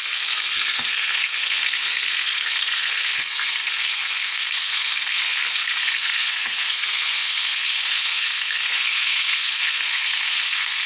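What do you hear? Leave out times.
Food sizzling in oil in a frying pan.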